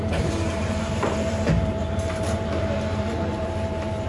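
Train running, heard inside the carriage: a steady low rumble under a steady whine, with two short knocks between one and two seconds in.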